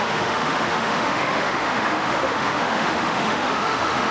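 Steady, even rushing noise of water-park ambience: running water and a distant din, with no break or change.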